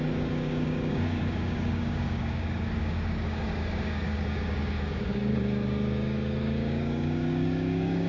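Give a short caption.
Yamaha MT-10's crossplane inline-four engine running under way, its pitch easing slowly down.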